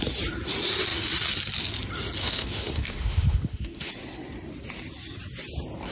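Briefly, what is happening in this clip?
Footsteps crunching through dry fallen leaves and pine straw, an uneven run of crackling steps with bursts of leaf rustle.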